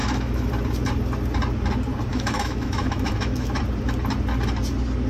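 A stick of butter in its paper wrapper rubbed over the crisp crust of freshly baked sourdough loaves: irregular light scratchy ticks and crackles.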